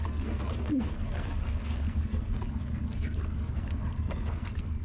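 A steady low motor hum with small water sounds lapping and trickling against the rocks at the waterline.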